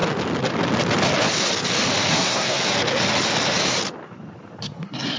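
Wind rushing over a phone's microphone while riding in the open on a moving road vehicle, with the vehicle's running noise underneath. The rush drops off sharply about three and a half seconds in, leaving a few short knocks.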